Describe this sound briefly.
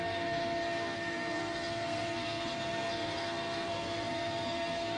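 Helicopter engine and rotor noise heard inside the cabin.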